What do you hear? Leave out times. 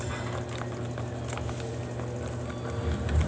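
Plastic spoon stirring and scooping soapy foam in a plastic tub.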